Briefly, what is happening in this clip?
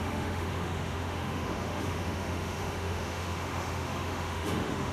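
Steady low hum of workshop machinery, with a fainter higher tone that comes and goes over it.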